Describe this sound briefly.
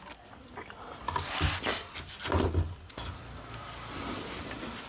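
Light, sharp tapping on an alternator stator core as a thin stick is worked into its slots during rewinding.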